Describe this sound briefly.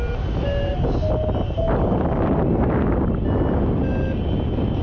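Paragliding variometer beeping a climb tone.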